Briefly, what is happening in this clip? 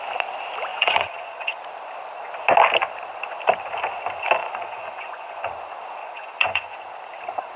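Small waves lapping and slapping against a sit-on-top kayak's hull, with irregular knocks and clicks from the boat and gear.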